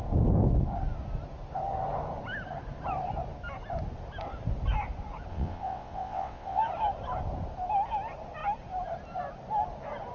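A pack of rabbit hounds bays while running a rabbit's trail, many short, wavering calls overlapping. A gust of wind or handling rumbles on the microphone about half a second in.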